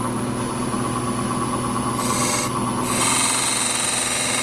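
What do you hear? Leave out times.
Wood lathe running with a steady motor hum and a faint high whine.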